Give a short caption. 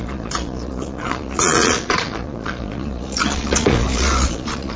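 A person eating Korean thin noodles in anchovy broth and kimchi: chewing and slurping in short bursts, with sharp clicks of chopsticks and a ceramic soup spoon against the dishes.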